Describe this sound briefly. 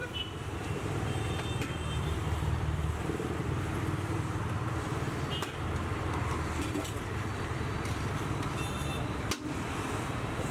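Steady road traffic noise, a continuous low rumble of passing vehicles.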